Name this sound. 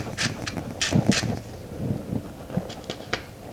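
plastic container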